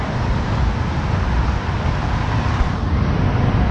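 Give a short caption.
Road traffic on a beachfront street: cars passing over a steady low rumble.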